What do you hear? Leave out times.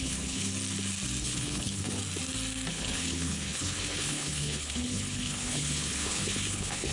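Chopped bottle gourd frying in hot oil in a metal pan on a wood fire, with a spatula stirring.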